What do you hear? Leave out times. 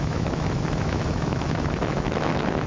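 Multirotor drone (DJI Inspire) in flight, its propellers and motors giving a constant low hum under a heavy rush of wind noise on the microphone.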